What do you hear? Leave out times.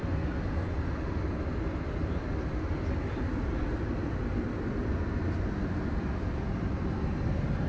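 Steady cabin noise of a Boeing 737-800 with CFM56 engines: a constant low rush of engines and airflow.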